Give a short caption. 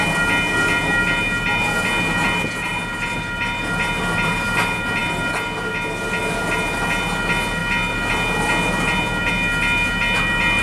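Freight train's covered hopper cars rolling past close by: steady wheel-on-rail rumble and clatter, with steady high-pitched squealing tones running through it.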